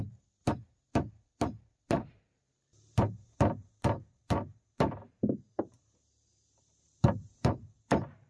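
A hammer driving 6D 2-inch nails through a truss gusset into the wood: sharp blows about two a second, in three runs with short pauses between them.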